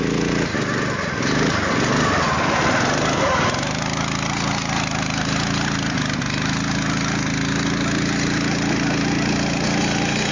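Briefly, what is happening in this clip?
Small 9 hp go-kart engine running, its pitch climbing again and again as the kart speeds up across the grass and settling back in between.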